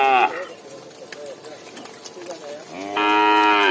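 Cattle mooing: a short moo right at the start and a longer, louder one about three seconds in, with fainter lowing from other cows in the herd between them.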